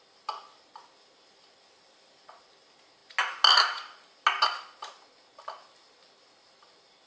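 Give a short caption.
A small ceramic food bowl knocking and scraping on a tiled floor as two kittens eat from it and shove it about. It comes as a few short clatters.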